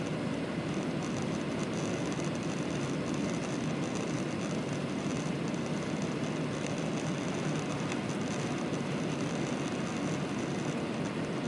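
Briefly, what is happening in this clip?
Steady cabin drone of a Boeing 737 climbing out after takeoff, heard from a seat over the wing: jet engine noise and rushing air, unchanging throughout.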